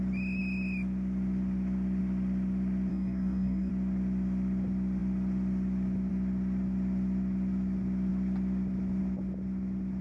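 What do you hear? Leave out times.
Ford Fiesta R5 rally car's turbocharged four-cylinder engine idling steadily.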